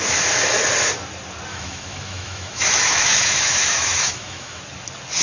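A person blowing long breaths onto a temperature and humidity sensor to warm it and raise the humidity: three separate puffs of about a second or more each, the third starting near the end. The small cooling fans run faintly underneath.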